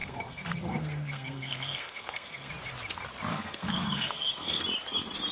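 Mountain gorilla giving deep, low grunting calls, one held about a second near the start and shorter ones a few seconds later. A bird chirps in a fast, even series behind it, then a higher warbling trill follows.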